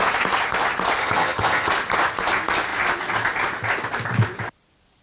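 Audience applauding, with one person's loud, sharp claps close to the microphone, about three a second. The sound cuts off suddenly near the end.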